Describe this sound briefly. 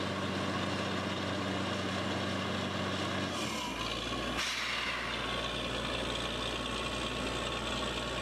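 Borewell drilling rig's engine running loud and steady.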